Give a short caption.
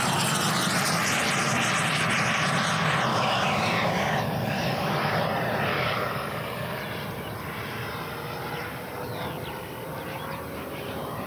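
Black Horse Viper XL RC jet's 100 mm WeMoTec Midi EVO electric ducted fan in flight.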